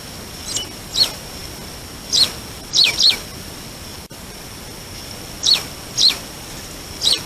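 Sparrows chirping: about eight short, sharp chirps, each dropping quickly in pitch, some in quick pairs.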